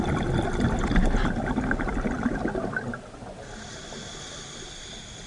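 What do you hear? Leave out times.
Scuba diver breathing through a regulator underwater: a hissing inhale.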